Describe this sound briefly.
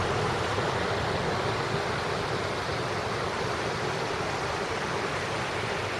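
Ocean surf breaking and washing up a sandy beach.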